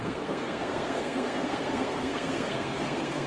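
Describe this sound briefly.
Carriages of a steam train rolling steadily across a steel truss railway bridge.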